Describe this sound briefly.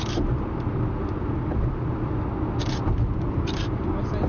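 Steady road and engine rumble inside a moving car's cabin.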